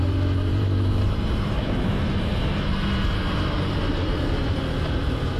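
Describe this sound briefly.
Motorcycle engine running over steady wind rush on the microphone while riding downhill through tight bends.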